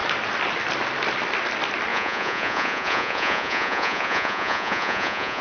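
Audience applauding, a dense, steady patter of many hands clapping.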